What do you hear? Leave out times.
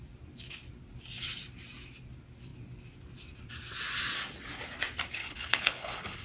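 Square sheet of origami paper being handled and folded: irregular crisp crackles, rustles and sharp clicks as it is turned over, folded into a triangle and creased, with a few longer swishes of paper sliding.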